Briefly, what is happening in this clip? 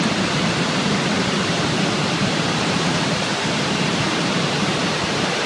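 Niagara Falls pouring into the gorge: a steady, unbroken rush of falling water that does not change.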